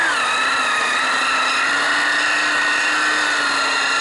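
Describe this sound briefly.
Electric drill spinning a 92 mm Milwaukee Hole Dozer bi-metal hole saw as it cuts into hardwood timber, the motor running with a steady whine.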